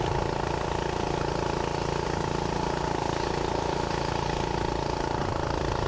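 Rascal Lite mini bike's small single-cylinder engine running flat out at a steady pitch while riding, held at its governed top speed of about 20 mph.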